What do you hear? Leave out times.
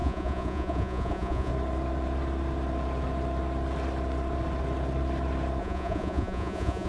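Outboard engine of a small inflatable rescue boat running steadily under way, a constant droning note.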